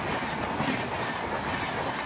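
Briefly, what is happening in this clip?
WDP4 diesel locomotive (EMD two-stroke 16-cylinder) running hard as it approaches.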